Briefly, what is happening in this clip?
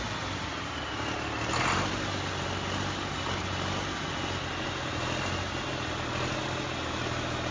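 1999 Cummins ISM-400 inline-six diesel engine running steadily on an engine stand, with a few brief louder bursts of noise over the steady running.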